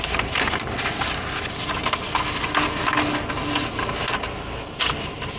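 Sheets of paper rustling and being handled, with scattered sharp clicks and taps inside a car cabin.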